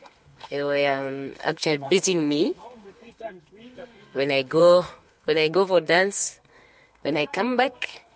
Old Independence Stadium, Lusaka, Zambia - Tasila Phiri – I can do this…
…we continued in Mary’s friendly car, making a recording with Tasila Phiri, a dancer, choreographer and trainer member of ZAPOTO. Like Mary, Tasila is based at Kamoto Community Arts and often collaborates with Mary in their projects. Here she tells, how things started for her…